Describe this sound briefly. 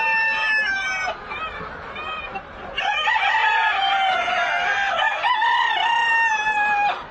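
A large flock of Sonali chickens clucking and calling, many birds at once in a continuous, overlapping din, with roosters crowing long, drawn-out crows several times over it.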